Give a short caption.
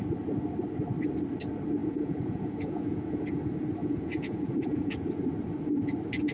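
Steady low hum with scattered light ticks and clicks from small tools and a syringe working at a laptop motherboard's power-jack area.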